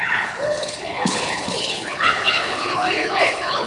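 Young children's voices, chattering and calling out as they play.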